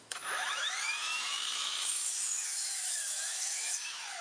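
Milwaukee M18 Fuel 10-inch cordless sliding miter saw with a brushless motor, cut into a piece of pine lumber. A short way in, the motor starts with a whine that rises quickly in pitch. The pitch dips as the blade works through the wood, then falls as the saw winds down near the end.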